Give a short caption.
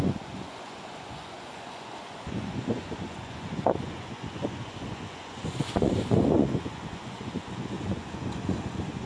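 Fast-flowing river rushing steadily over rocks.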